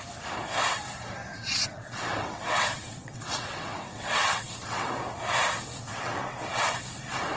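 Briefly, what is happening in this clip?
Hands crushing a lump of packed dry sand and raking fingers through loose dry sand on a floor, making gritty crunching and scraping strokes.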